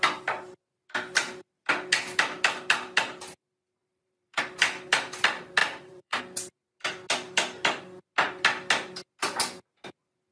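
Rapid hammer blows on wood, about five a second, in short runs broken by sudden dead silences, as curved mulberry-wood arch pieces are tapped into a door frame's joints. The striking stops about nine and a half seconds in.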